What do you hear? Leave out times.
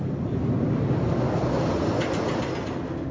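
Steel Vengeance hybrid roller coaster train running past overhead on its steel track atop the wooden structure.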